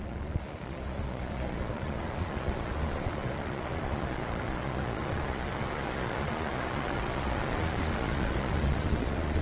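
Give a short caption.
Sea surf breaking and washing up on a rocky shore in a continuous wash.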